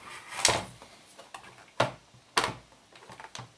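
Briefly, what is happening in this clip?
Knocks and clicks from the plastic case of a Geloso G257 reel-to-reel tape recorder being turned over and handled on a tabletop.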